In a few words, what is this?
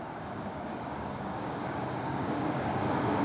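coach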